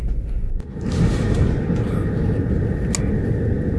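A low rumble cuts off just under a second in. Then comes the steady low road and engine noise of a moving car, heard from inside its cabin, with one sharp click about three seconds in.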